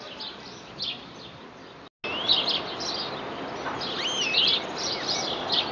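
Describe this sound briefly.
European greenfinch singing.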